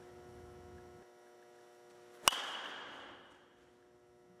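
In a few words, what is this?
baseball bat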